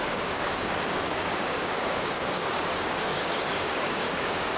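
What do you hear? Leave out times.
Waterfall: a steady, loud rush of turbulent falling water, dense and unchanging.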